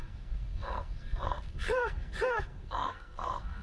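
Raven calling repeatedly: a run of about seven short caws, some lower and some higher in pitch.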